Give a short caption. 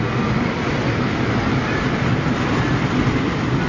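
Lionel model trains running around the layout's track: a steady, even rolling rumble that keeps on without a break.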